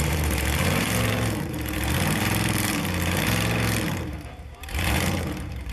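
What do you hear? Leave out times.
Ultra4 rock-racing car's engine blipped again and again in short rev bursts as it crawls over boulders.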